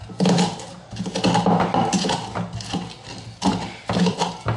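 Wooden pestle pounding and grinding garlic cloves with coarse salt and black pepper in a small wooden mortar: repeated dull knocks, irregular, about two a second.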